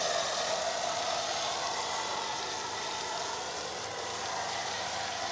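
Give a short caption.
Pressure washer spraying through a foam cannon, a steady rushing spray over the machine's running motor, whose whine wavers in pitch.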